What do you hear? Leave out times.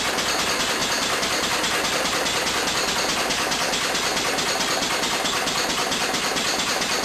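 Antique Fairbanks Morse throttle-governed single-cylinder engine running loud under load from a wooden prony brake on its shaft, a fast steady knocking beat.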